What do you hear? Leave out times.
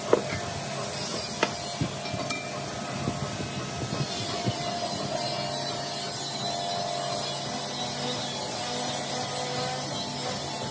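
Continuous abrasive grinding and rubbing of a power tool working metal, with a faint wavering whine.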